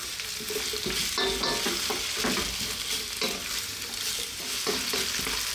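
Sliced onions sizzling in hot oil in a wok, with a wooden spatula scraping and knocking against the pan several times as they are stirred.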